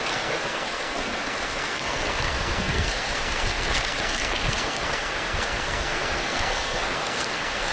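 Mountain stream running steadily, with wind buffeting the microphone in low gusts a few times.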